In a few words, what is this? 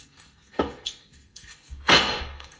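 water bottle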